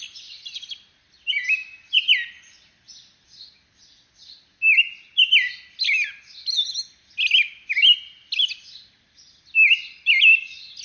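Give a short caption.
American robin singing.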